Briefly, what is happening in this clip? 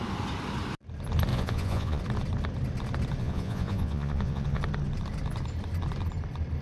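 Truck running on the road, heard from inside the cab: a steady low engine and road rumble with quick, irregular rattling clicks from the shaking cab and its fittings.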